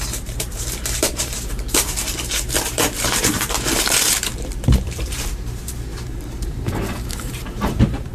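Trading-card foil pack torn open and its wrapper crinkling, with scattered clicks and rustles of cards being handled, a short rustle about four seconds in and a light knock just after it.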